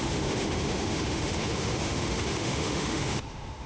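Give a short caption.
A 2012 Toyota Tacoma's engine idling steadily, heard from the front of the truck.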